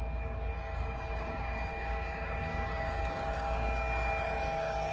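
A train horn sounding one long, steady chord of several notes over a low rumble.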